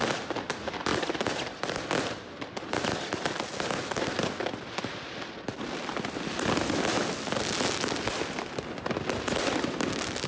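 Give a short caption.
Fireworks and firecrackers going off densely, many bangs and crackles overlapping without a break.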